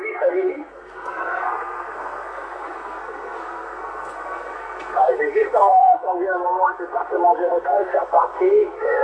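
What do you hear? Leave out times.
Voices received over a Yaesu FT-450 transceiver's speaker on the 27 MHz CB band, thin and tinny. Steady static hiss fills three pauses between the transmissions.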